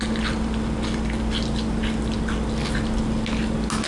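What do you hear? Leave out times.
Crunchy Sun Chips being chewed, a run of short crisp crunches.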